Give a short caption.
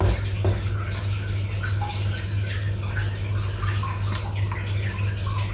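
Water bubbling and dripping over a steady low hum, with a few sharp clinks of kitchenware.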